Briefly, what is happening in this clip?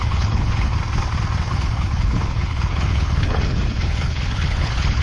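1981 Honda Twinstar 200's parallel-twin engine idling steadily.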